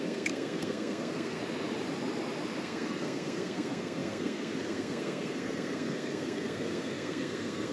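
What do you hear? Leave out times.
Steady rushing of water flowing over rocks.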